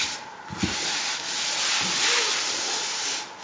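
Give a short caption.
Cotton T-shirt fabric rustling and swishing as hands spread and smooth it flat on a table, in several strokes.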